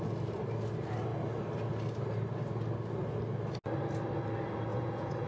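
Steady cabin noise inside a jet airliner taxiing after landing: a low, even hum of the engines and ventilation. The sound cuts out for an instant about four seconds in.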